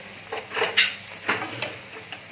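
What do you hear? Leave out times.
A slotted metal spoon clinking and scraping against a steel kadai in irregular knocks, several times, while a naan puri is turned in hot oil.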